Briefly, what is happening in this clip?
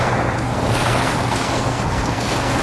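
Low, steady drone of the Queen of Burnaby ferry's diesel engines as it gets under way, under gusty wind on the microphone and the wash of choppy water.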